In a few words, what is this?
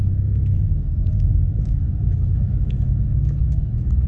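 rumble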